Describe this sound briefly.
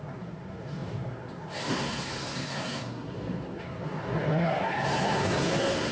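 Small electric motors whining in two runs.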